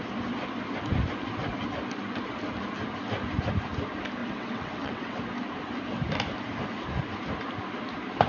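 Fibrous ripe palm fruit rubbed back and forth over a metal grater into a steel bowl, a steady scraping that works out the pulp as purée, with a few sharper clicks in the second half.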